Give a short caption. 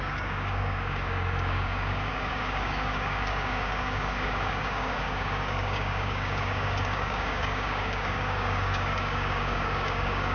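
Tractor engine running steadily under load as it drives a rear-mounted rotary tiller through ploughed soil.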